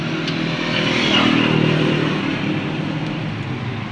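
A motor vehicle engine running, growing louder about halfway through and then fading again. A few light clicks come right at the start.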